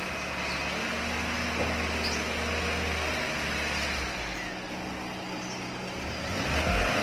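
1989 Nissan Sentra's fuel-injected four-cylinder engine running as the car pulls forward out of a carport. The engine note grows louder and changes about six seconds in as the car moves off.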